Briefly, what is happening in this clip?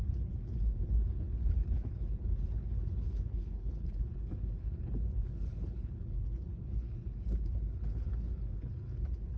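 A car driving along, with a steady low rumble of engine and road noise.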